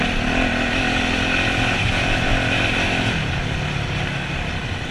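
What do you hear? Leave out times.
Enduro motorcycle's engine running steadily as the bike is ridden over a rough trail.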